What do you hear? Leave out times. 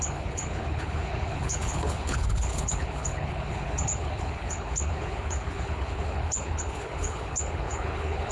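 Outdoor morning ambience.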